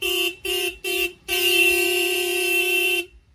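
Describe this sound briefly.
Electric vehicle horn honked in short toots.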